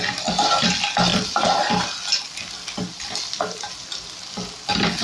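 Wooden spoon stirring chicken, peas and onion in a frying pan, scraping and knocking against the pan in irregular strokes, while the food sizzles in the oil.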